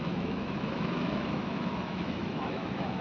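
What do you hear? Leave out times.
Steady background rumble of road traffic.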